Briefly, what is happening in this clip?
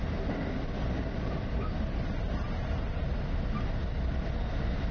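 JR West 223 series 2000 electric train running at speed through a tunnel, heard from behind the driver's cab: a loud, steady rumble of wheels on rail with a faint steady hum.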